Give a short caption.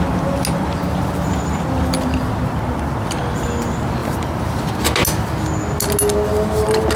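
Small steel open-end wrench clicking and clinking against the brass fittings of a propane burner hose as the nuts are snugged down.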